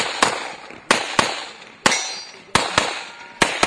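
Handgun fired rapidly: nine shots, mostly in quick pairs about a third of a second apart, each trailing off in a short echo.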